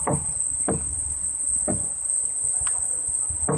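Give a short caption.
Steady high-pitched drone of an insect chorus, with five short knocks over it.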